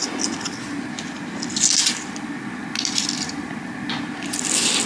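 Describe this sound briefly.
Thin white card being creased and handled between the fingers: scattered brief dry rustles and crinkles over a steady low hum, a few of them louder.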